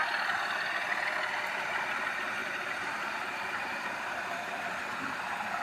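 Model freight train rolling past: a steady rattling rush of the wagons' wheels running over the track. The model diesel locomotive's sound-fitted horn ends just at the start.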